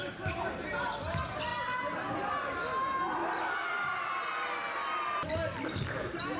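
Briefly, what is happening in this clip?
Live game sound in a gym: a basketball bouncing on hardwood, sneakers squeaking, and players and coaches calling out.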